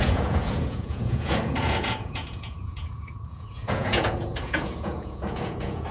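Steel exhaust pipe being worked loose under a pickup after being cut: irregular metal scraping and knocking, with a sharp knock about three and a half seconds in.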